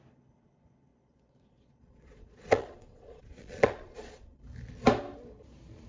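Kitchen knife cutting through a peeled peach and knocking onto a plastic cutting board, four sharp chops about a second apart after a quiet start.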